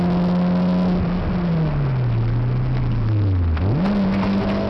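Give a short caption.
Peugeot 206 engine heard from inside the cabin, driven hard at high revs.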